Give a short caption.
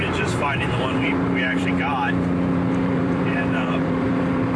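Porsche Cayman S flat-six engine heard from inside the cabin.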